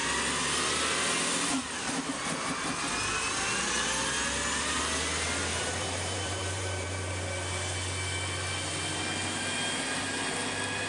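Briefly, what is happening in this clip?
CNG city bus pulling away from a stop and accelerating.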